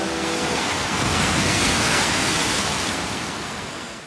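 Ocean surf washing over rocks, a steady rush that builds about two seconds in and then fades away near the end.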